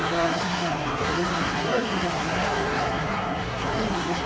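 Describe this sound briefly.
Motocross dirt bike engine revving up and down over and over as the bike is ridden around the track, heard up close from a camera on the bike, with wind and rushing noise under it.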